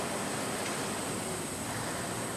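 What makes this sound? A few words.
crane engine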